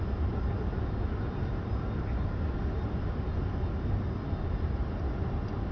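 Steady low rumble and rush of cockpit noise inside a Boeing 747's flight deck on final approach: airflow and engine noise.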